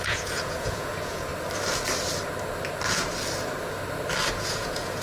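Small kitchen knife cutting and scraping an onion on a wooden chopping board: a few short, sharp cuts at irregular intervals.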